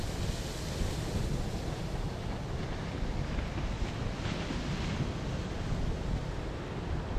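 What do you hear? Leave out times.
Wind buffeting the microphone, with the steady rush of Baltic Sea surf behind it.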